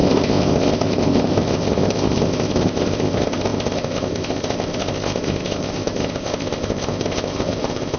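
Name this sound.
truck engine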